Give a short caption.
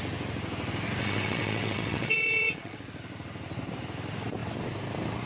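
Heavy traffic heard from a moving two-wheeler: a steady engine and road noise.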